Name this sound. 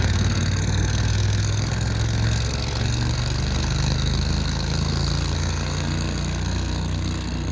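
wood chipper engine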